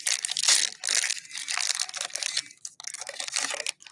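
Foil wrapper of a basketball trading card pack being torn open and crinkled by hand, a dense crackling that stops shortly before the end.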